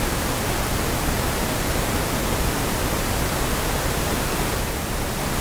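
Filtered pink noise playing steadily: an even hiss with its top end slightly turned down and a small dip around 4 kHz, shaped to follow equal-loudness curves.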